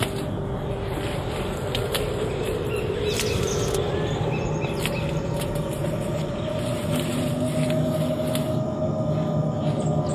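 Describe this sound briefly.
Leaves rustling and footsteps crunching on dry cane stalks.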